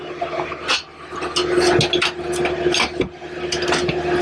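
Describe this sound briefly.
Aluminium load lock bar being handled and set between the walls of a trailer: a string of metal clicks, clanks and scrapes, over a steady hum.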